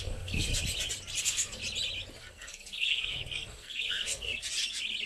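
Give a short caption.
A flock of budgerigars chattering continuously: a dense, busy mix of chirps, warbles and rapid clicking calls.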